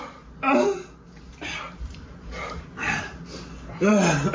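A man gasping and blowing out short, sharp breaths, with a louder vocal outburst about four seconds in. He is reacting to a burning mouth after eating an extremely hot chili chip.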